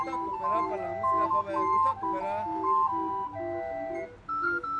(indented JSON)
{
  "title": "de Mayo, Centro histórico de Puebla, Puebla, Pue., Mexique - Puebla - Orgue de Barbarie",
  "date": "2019-09-20 11:30:00",
  "description": "Puebla (Mexique)\nLe joueur d'orgue de Barbarie",
  "latitude": "19.05",
  "longitude": "-98.20",
  "altitude": "2157",
  "timezone": "America/Mexico_City"
}